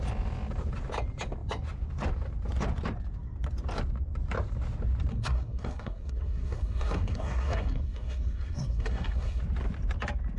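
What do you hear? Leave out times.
Plastic lower dash and steering-column trim panels of a 2001 Chevy S10 being handled and pressed into place: a long run of irregular clicks and knocks over a steady low rumble.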